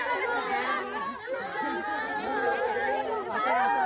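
Several people's voices talking over one another in overlapping chatter.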